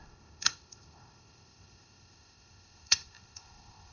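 Sharp metallic clicks from a lock pick working the pins of a Nemef NF2 lock cylinder held under tension: about five scattered clicks, the two loudest about half a second in and about three seconds in.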